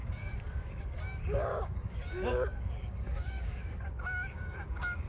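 A flock of geese honking as they fly overhead: many short overlapping honks throughout, with a couple of louder ones about one and a half seconds in.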